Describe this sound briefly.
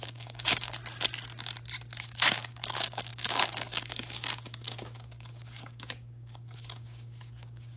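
Pokémon booster pack's foil wrapper being torn open and crinkled by hand.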